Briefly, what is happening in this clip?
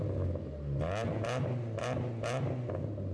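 Lada 2114's four-cylinder engine, with a loud damaged exhaust, revving in several blips whose pitch rises and falls, with a few short sharp clicks among them.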